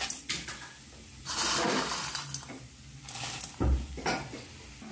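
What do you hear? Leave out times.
Broken pieces of dry instant noodles dropped into hot oil in a metal wok, sizzling as they deep-fry.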